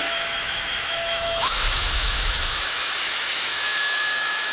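Dyson Airstrait air straightener blowing hot air in wet mode: a loud, steady rush of air with a faint motor whine. About one and a half seconds in, the whine rises sharply in pitch.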